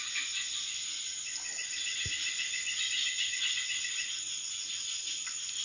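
Insects chirring in chorus: a steady high-pitched buzz with fast pulsing chirps beneath it. A faint low thump about two seconds in.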